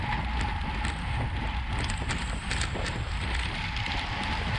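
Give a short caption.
Wind rushing and buffeting over a bicycle-mounted action camera's microphone as a road bike races at speed, with a steady low rumble from the tyres and road.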